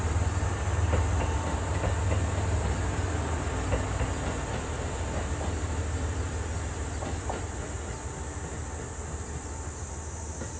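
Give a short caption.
A limited express diesel train (JR West KiHa 189 series) running slowly over a viaduct.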